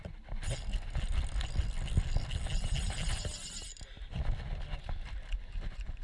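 Spinning reel being wound in under load, its gears and pawl clicking in a rapid rattle, over a heavy low rumble.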